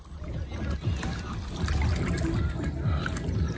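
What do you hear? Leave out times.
Small waves lapping against a rocky lakeshore, with a low rumble underneath.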